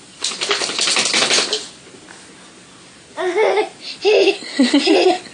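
Baby laughing in a run of short bursts through the second half. About half a second in there is a breathy noise lasting just over a second.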